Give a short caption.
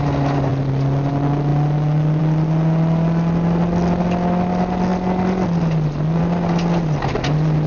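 Rally car engine heard from inside the cabin at speed on a gravel stage.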